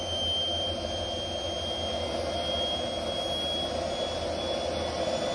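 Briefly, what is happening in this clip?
Small microturbine jet engine spooling up.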